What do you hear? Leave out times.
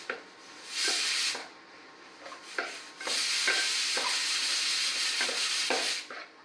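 A metal spatula scraping and stirring rice in an aluminium pot, in many short strokes with a few longer scrapes of the grains against the metal.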